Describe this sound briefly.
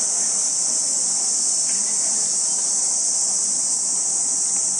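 A steady, high-pitched chorus of summer insects shrilling without a break.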